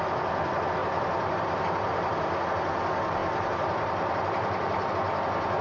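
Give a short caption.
Metalworking machine tool running steadily through a cut: a continuous mechanical drone with a steady whine, unchanging throughout.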